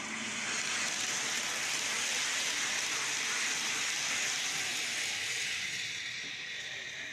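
Model passenger train running past close by: a rushing, rolling noise of wheels on track that swells over a few seconds and then fades away.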